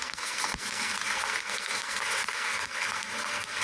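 Congregation applauding: many hands clapping together in a steady patter of overlapping claps.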